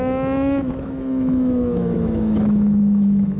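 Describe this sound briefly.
Honda CBR600RR's inline-four engine running hard on track.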